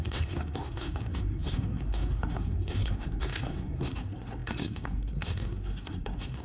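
Plain white paper being torn by hand in many short, irregular rips, with light crinkling as the fingers work the sheet, as its machine-cut edges are torn away.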